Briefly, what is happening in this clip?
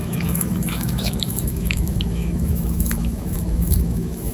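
Cat chewing and biting into a whole raw fish, a scattering of small crunching clicks, over a steady low rumble.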